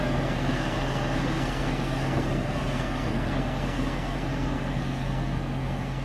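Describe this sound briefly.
Claas Jaguar 960 self-propelled forage harvester running under load while chopping sorghum, its engine giving a steady deep hum under the rush of the cutter and crop blower.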